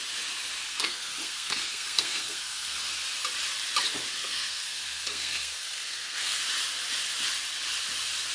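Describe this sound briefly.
Bean sprouts, tempe and animal skin stir-frying in a metal wok, nearly cooked: a steady sizzle, with the metal spatula scraping and clicking against the pan at irregular moments.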